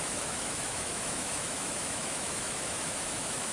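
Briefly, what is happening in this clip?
Water gushing out of large pump-house outlet pipes into a channel: a loud, steady rush.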